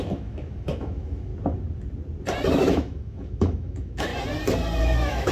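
Cordless drill driving a bolt into the steering column of a plastic ride-on toy: its motor whirs in a short run about two and a half seconds in and a longer one near the end, with light clicks and knocks of handling between.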